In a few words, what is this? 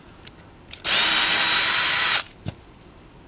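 cordless drill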